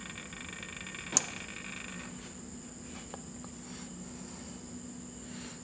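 A single sharp click about one and a half seconds in: the compressor relay on a Funiki air conditioner's indoor control board closing, switching the compressor output on. A faint steady high whine runs underneath, and a faint low hum comes in shortly after the click.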